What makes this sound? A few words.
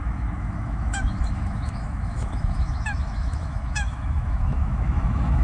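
goose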